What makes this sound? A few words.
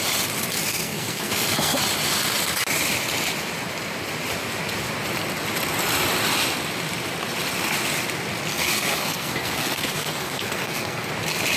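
leaf rustling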